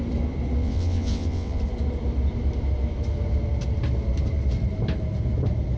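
Tuen Ma line IKK-Train interior as the train slows into a station: a steady low rumble with a faint whine slowly falling in pitch, and a few sharp clicks.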